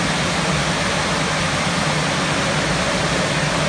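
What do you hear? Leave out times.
Istobal M12 rollover car wash in its drying stage: the gantry's blowers send a steady rush of air over the car, over a low hum, while the gantry travels along it.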